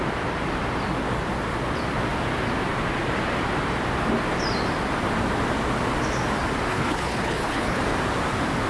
古寧頭戰史館, Jinning Township - In the woods
Birds singing, Wind, In the woods
Zoom H2n MS+XY
3 November 2014, 08:28